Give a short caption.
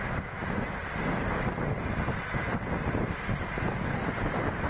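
Steady road and wind noise from a moving vehicle, with wind buffeting the microphone in an uneven, fluttering low rumble.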